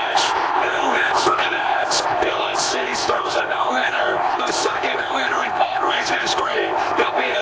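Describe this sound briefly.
Radio play-by-play of a baseball game: the announcer calls excitedly over a cheering ballpark crowd just after the game-ending catch in the outfield.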